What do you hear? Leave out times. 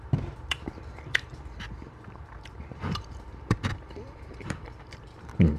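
Close-up eating sounds.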